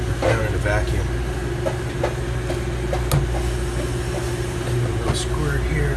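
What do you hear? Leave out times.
Small refrigeration compressor of a salad rail cooler running with a steady hum while R-134a refrigerant is added; the tech takes the system to be low on charge.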